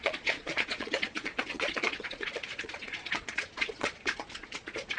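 Plastic applicator bottle of mixed hair dye being shaken hard, a quick run of rattling taps and sloshes several times a second, mixing the colorant and developer together.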